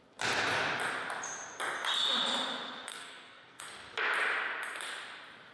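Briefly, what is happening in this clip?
Table tennis rallies: the ball clicks off paddles and table in quick runs of hits, in about seven bursts separated by short pauses between points.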